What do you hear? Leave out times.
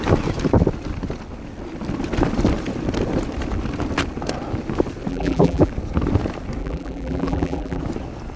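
Wind buffeting the microphone over the rolling tyre noise of an electric mountain bike on a rocky, rooty forest trail, with sharp knocks and clatters as the bike hits bumps.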